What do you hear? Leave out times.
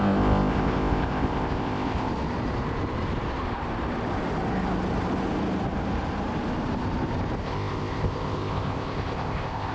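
Racing go-kart's engine heard onboard at speed.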